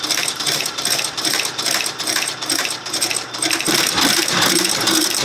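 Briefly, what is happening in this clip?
Scraping and rubbing on a boot, like a brush or rasp worked by hand. It starts as irregular strokes.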